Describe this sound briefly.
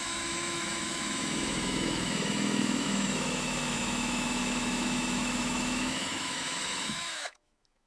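Cordless drill-driver drilling pilot holes and driving screws through a softwood batten into plywood.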